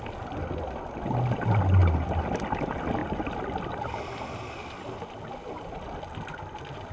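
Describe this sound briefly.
Scuba diving heard underwater through the camera: a muffled rushing and gurgling of regulator exhaust bubbles that rises and falls in long swells, with a few low thumps and sharp clicks.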